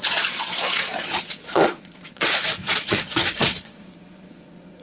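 A cardboard box of baking mix being torn open by hand, then its plastic inner bag rustling and crinkling as it is pulled out. The crisp tearing and crinkling strokes last about four seconds, with a sharp one about two seconds in the loudest.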